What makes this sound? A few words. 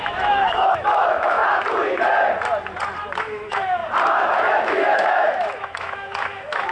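crowd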